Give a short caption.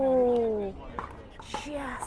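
Pickleball paddles striking a plastic ball in a rally: sharp pops at irregular spacing.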